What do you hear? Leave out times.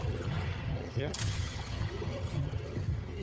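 Irregular sharp thuds and slaps echoing around a large sports hall, from feet stamping and stepping on the wooden floor during kung fu sparring.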